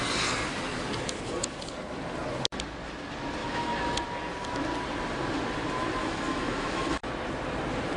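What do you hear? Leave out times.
Inside a moving tram: a steady rumble of wheels on the rails and running gear.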